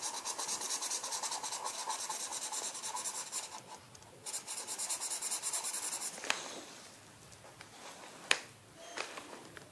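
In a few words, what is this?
felt-tip pen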